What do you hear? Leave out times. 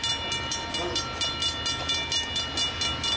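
Diesel freight locomotives rumbling as the train approaches.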